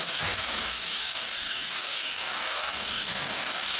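FRC robot's electric drivetrain running, a steady whir of motors and gearboxes as it drives, with one sharp clack about half a second in.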